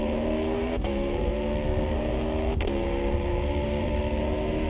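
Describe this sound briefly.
Aprilia RSV4 RF's V4 engine under hard acceleration, heard on board.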